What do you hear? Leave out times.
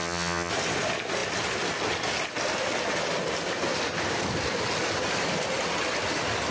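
Severe hailstorm with wind, heard from inside a house behind a window: a loud, dense, unbroken noise of hail and rain striking, with scattered sharper hits.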